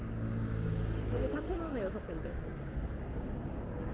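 Road traffic on a wide city street: vehicles driving past with a steady low engine hum, strongest in the first second and a half. Voices of nearby pedestrians are heard over it.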